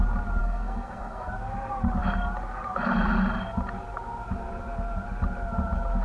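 Wind buffeting a camera rig slung from a kite high in the air: a constant low rumble with irregular knocks and rattles, under a steady wavering hum of several tones, and a brief louder gust about two and a half seconds in.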